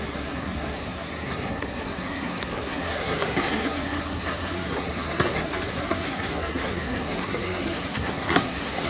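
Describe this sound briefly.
Heavy diesel construction machinery running steadily, with repeated clanks and rattles.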